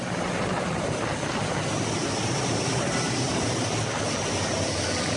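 Three outboard motors running steadily at speed on a planing sportfish boat, a constant engine drone under a rushing noise.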